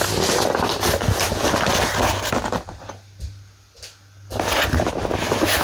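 Cardboard box being handled and pried open by hand: irregular scraping, rustling and knocking of cardboard, broken by a quiet pause of about a second and a half partway through.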